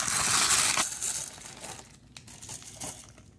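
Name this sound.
plastic bag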